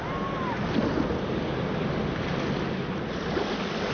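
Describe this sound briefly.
Shallow surf breaking and washing in and out at the water's edge, heard close up from the waterline, with wind buffeting the microphone.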